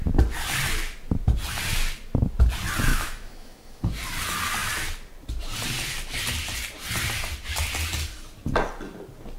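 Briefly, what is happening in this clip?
Cardboard trading-card boxes being handled and slid together, with plastic shrink wrap rubbed and torn: a long run of irregular scraping, swishing strokes and a few light knocks.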